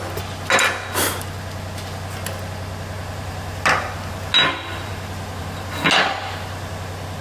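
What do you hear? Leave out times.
Steel workpieces clanking on a steel welding table as they are handled and set down.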